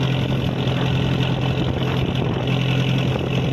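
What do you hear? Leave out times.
A fishing boat's engine running steadily at an even pace, with a strong low hum.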